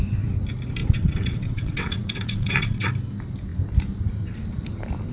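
A cat crunching dry kibble: irregular crisp clicks of chewing, thickest about a half to two and a half seconds in, over a low steady hum.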